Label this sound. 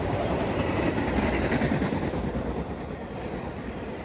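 freight train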